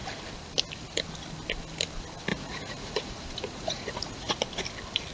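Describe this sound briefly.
Irregular soft clicks and crunches from deer moving and feeding close to the trail camera.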